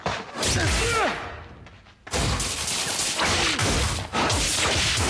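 Film battle soundtrack of a wizard duel: spell blasts whooshing and crashing. It comes in two noisy stretches, with a short drop about one and a half seconds in.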